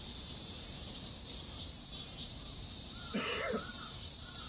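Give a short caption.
Steady chorus of cicadas: a shrill high buzz that pulses in places.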